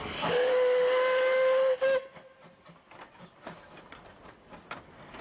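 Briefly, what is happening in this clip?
Narrow-gauge steam locomotive pulling away, its exhaust chuffs starting slow and quickening.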